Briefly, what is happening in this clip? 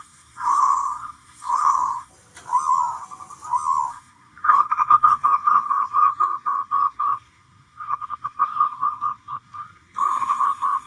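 Local zebra doves (perkutut) cooing. Phrases of rapid, stuttering coos follow one another with short pauses, like birds answering each other.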